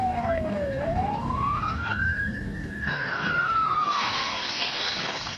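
Emergency vehicle siren in a slow wail: its pitch falls, climbs and falls again over several seconds, above a low vehicle rumble. A short burst of hiss comes about four seconds in.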